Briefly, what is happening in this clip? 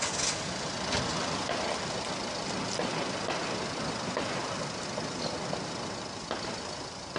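Celebratory gunfire across a city: many single shots going off irregularly, some sharp and near, others faint and distant, over a steady background noise.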